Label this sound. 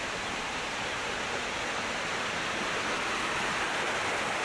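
running water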